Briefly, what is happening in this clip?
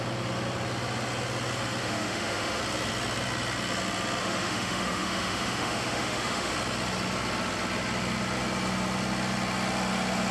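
New Holland TT75A tractor's diesel engine running steadily at low speed while the tractor is driven, its engine speed shifting slightly a few times.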